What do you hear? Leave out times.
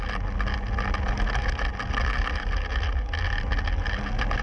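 Polaris snowmobile engine running under throttle, heard close up from the sled-mounted camera.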